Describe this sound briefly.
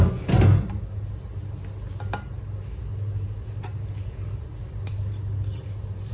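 Kitchenware being handled while baking.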